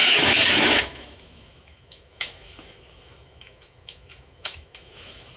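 Cordless drill running under load, boring into the diamond-plate floor pan, then stopping about half a second in. A few sharp clicks follow as the tool and parts are handled.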